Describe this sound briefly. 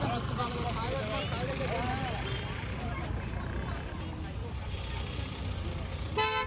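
Crowd chatter and street traffic.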